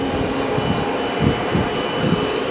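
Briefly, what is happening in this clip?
Boeing 737-8 MAX airliner idling on the ground.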